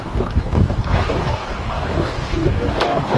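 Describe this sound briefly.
Wind buffeting the microphone and choppy sea water slapping and sloshing around a kayak.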